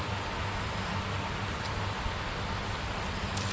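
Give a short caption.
Steady rush of a flowing river.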